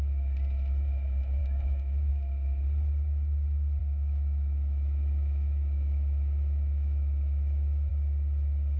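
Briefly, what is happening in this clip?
Komatsu PC138UC excavator's engine and hydraulics heard from inside the cab while the arm and bucket work: a loud, steady, deep drone with faint higher whines coming and going.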